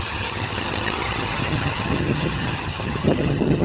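Fountain jets splashing into a large basin, a steady hiss of falling water, with wind buffeting the microphone from about halfway through.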